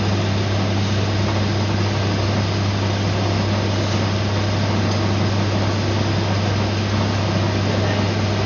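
Steady machine hum from running gas-analyzer equipment, a constant low drone without breaks or changes.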